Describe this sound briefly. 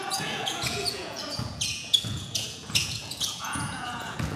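A basketball bouncing and being dribbled on a hardwood gym floor, among voices in a large gym.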